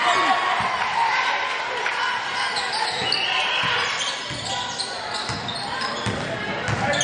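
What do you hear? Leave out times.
Gym crowd noise at a basketball game: many voices talking and shouting, echoing in the large hall, with a basketball bouncing on the hardwood court.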